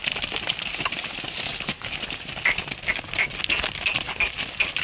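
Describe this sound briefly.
A yoked pair of bullocks walking on a dirt track: an irregular run of hoof steps mixed with people's footsteps.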